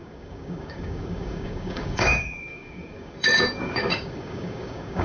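Blacksmith's hand hammer striking hot iron on a steel anvil. One sharp, ringing blow comes about two seconds in, then a clinking strike ringing at several pitches a second later, followed by a couple of lighter taps.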